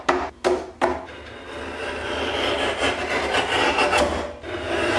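A stack of paper sheets tapped square on the base of a guillotine paper cutter four times. Then the cutter's blade arm is drawn down through the stack with a long rasping cut, followed near the end by paper sheets sliding and rubbing.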